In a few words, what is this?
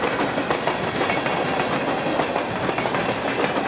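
freight train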